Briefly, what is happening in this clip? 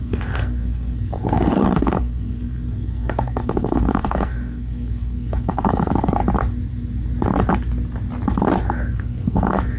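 Brush bristles scratched and tapped close to the microphone: irregular scratchy strokes and clicks with a few longer swishes, over a steady low hum.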